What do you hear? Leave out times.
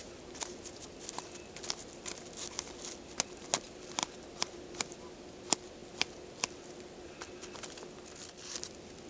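A knife slicing portobello mushrooms on a foam tray.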